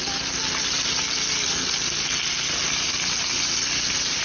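Flour-dredged fish steaks sizzling steadily in hot oil in a large pan, with small crackles and ticks as a spoon bastes them.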